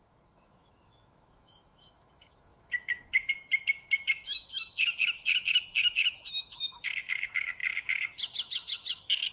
Coswig (Anhalt), Deutschland - Kliekener Aue - Vogelstimmen
Die Kliekener Aue ist ein Naturschutzgebiet in der Elbaue nahe Wittenberg - Seen, Feuchtgebiete, Wiesen, Erlenbruchwald. Man hört den Gesang eines Drosselrohrsängers im Schilf, im Hintergrund schnatternde Graugänse im Flug.
Sachsen-Anhalt, Deutschland, 29 April 2022, 15:27